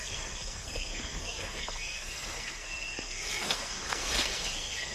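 Steady, high-pitched insect chorus, with a few faint short chirps and two brief soft noisy sounds a little past the middle.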